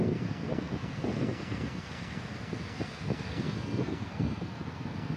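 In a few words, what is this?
tram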